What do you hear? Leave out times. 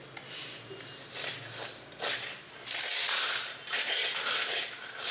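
Hand-held plastic toy clacking in sharp, irregular snaps, sometimes singly and sometimes in quick runs.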